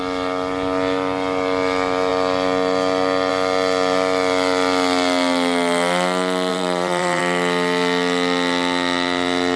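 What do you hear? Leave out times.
Giant-scale RC biplane's EME70 petrol engine and propeller droning in flight.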